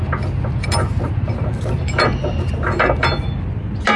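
Metal clinks and rattles of a D-ring shackle and its hardware against a steel bumper as a tow strap is fastened to it, with two sharp clinks a moment apart near the end.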